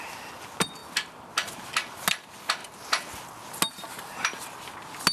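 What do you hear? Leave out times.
Hammer blows on metal.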